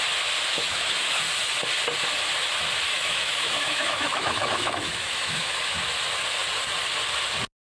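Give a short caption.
Cubed chicken frying in hot oil in a wok, a steady loud sizzle, stirred and turned with a wooden spatula.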